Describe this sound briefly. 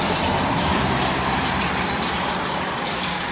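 Steady rushing noise over a low hum, slowly growing quieter.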